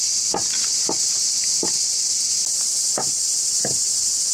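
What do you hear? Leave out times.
Steady high chirring of insects, with scattered sharp knocks and taps of a knife on a wooden cutting board.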